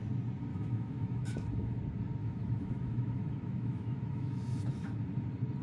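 A metal spatula scraping and knocking on a steel griddle a few times as English muffins are flipped, over a steady low rumble.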